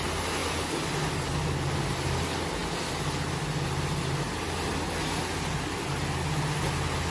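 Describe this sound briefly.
Motorboat engine running steadily at cruising speed over the rush of churning wake water and wind.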